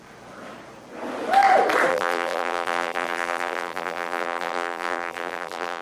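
Congregation applauding after a baptism, starting about a second in, with one short cheer from a voice at the outset, then a steady clapping that stops just before the end.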